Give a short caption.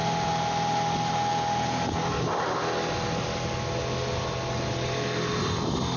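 Mariner 15 hp outboard motor running steadily under way, its pitch wavering slightly, over the constant rush of water from the wake.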